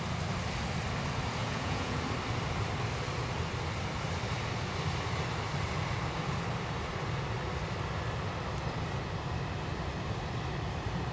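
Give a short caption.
Freight train's tank and hopper wagons rolling past: a steady deep rumble of steel wheels on the rails, with a fainter hiss above it.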